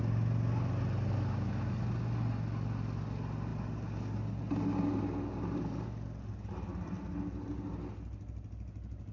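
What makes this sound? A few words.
ATV engine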